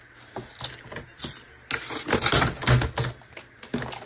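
Paper trimmer in use: paper is set in place and a strip is cut, giving a run of light clicks, taps and paper rustles, loudest a little past the halfway point.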